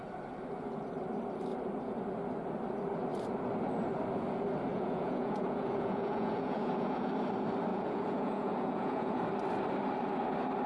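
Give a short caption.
Passenger train approaching on a curving track, growing steadily louder as it nears.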